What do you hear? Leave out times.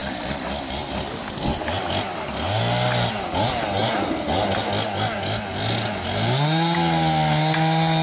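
Chainsaw engine running unevenly at low speed.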